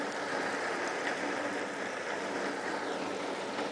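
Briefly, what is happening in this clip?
Hail and rain falling hard, a dense steady hiss full of sharp ticks from hailstones striking surfaces, with a faint steady hum beneath it.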